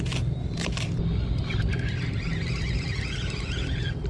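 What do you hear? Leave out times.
A metal utensil scraping and clicking against a Jetboil cooking pot while food is stirred, the clicks coming in quick irregular runs.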